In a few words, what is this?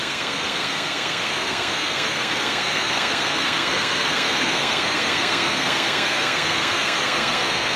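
waterfall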